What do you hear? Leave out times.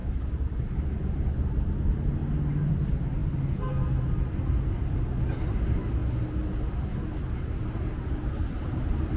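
Steady low rumble of city street traffic from cars driving along the road alongside.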